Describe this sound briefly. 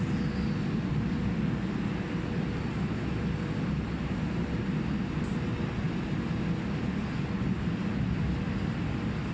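Steady low rumble of machinery in the vehicle deck of the Taima ferry, a roll-on/roll-off ship, with a faint steady hum above it, as the loading ramp is lowered to the quay.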